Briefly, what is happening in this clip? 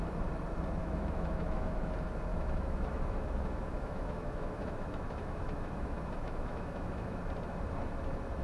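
Scania bus's diesel engine running under way with road noise, heard from the driver's cab as a steady low drone.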